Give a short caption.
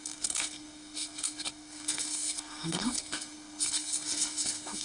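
Small scissors snipping through burlap (jute cloth) glued along the edge of a cardboard frame: a long run of irregular, sharp snips. A steady low hum lies underneath.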